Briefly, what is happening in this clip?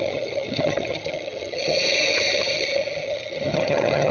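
Scuba diver breathing through a regulator underwater.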